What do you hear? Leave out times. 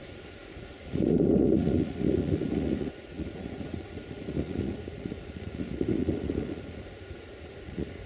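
Diesel locomotive 65-1300-6 approaching at low speed.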